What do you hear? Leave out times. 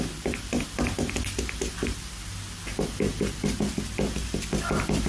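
The flat end of a pencil dabbed with acrylic paint tapping quickly on canvas paper on a table, stamping dots.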